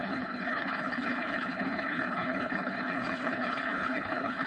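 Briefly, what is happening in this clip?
Steady rush of road and wind noise from an unpowered downhill gravity kart rolling at speed on asphalt, holding an even level throughout.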